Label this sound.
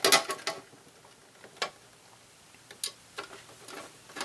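screwdriver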